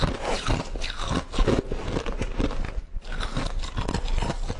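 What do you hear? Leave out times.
A person biting and chewing crunchy white freezer-frost ice: a loud, unbroken run of crisp crunches.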